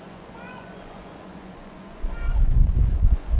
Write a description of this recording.
Waterfals, echoes and lots of air streams.